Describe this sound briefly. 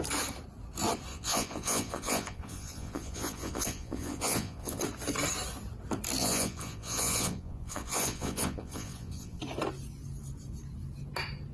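1700s wooden molding plane cutting a profile along the edge of a board: repeated rasping strokes of the iron shaving the wood, in runs with short pauses between passes.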